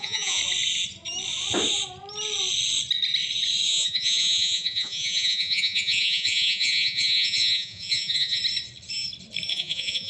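Recorded edible-nest swiftlet lure calls played through the piezo tweeters of a swiftlet-house amplifier: dense, rapid, buzzy twittering chirps, high-pitched and continuous. A sharp click about one and a half seconds in.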